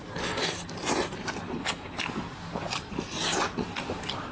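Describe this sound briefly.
Close-miked eating of bone marrow: wet sucking, smacking and chewing with many sharp clicks as marrow is sucked out of bone sections.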